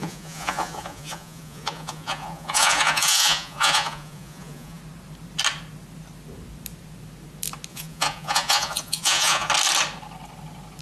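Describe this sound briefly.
Handling sounds from a plastic toy chocolate-coin making kit (MegaHouse Choco de Coin) worked by hand: foil-wrapped chocolate coins rustled, pressed and lifted out of the plastic mold.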